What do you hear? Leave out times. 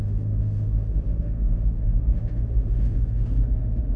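Four-wheel-drive vehicle's engine and tyres running with a steady low rumble on a sandy track, heard from inside the cabin.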